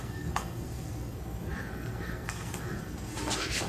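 Sheets of a handmade paper book rustling as its pages are handled and turned, strongest near the end, over a quiet room.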